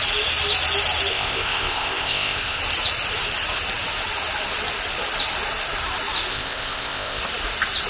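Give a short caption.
Insects keep up a steady high-pitched drone.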